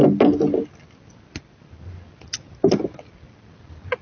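Sparse clicks and soft taps from hands unhooking a small fish and handling the hook and fishing line, with quiet gaps between them; the sharpest click comes about three seconds in.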